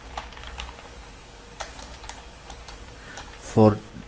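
Typing on a computer keyboard: a run of irregular, separate keystrokes as an email address and a new line of text are entered.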